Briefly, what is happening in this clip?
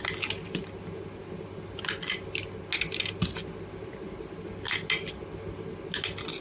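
Snap-off utility knife blade cutting into a bar of dry soap: crisp crunches and cracks in irregular clusters as small cubes break away, over a faint steady hum.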